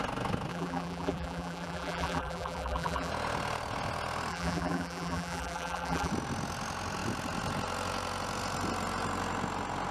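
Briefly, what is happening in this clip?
John Deere 6420 tractor's four-cylinder turbo diesel engine running steadily.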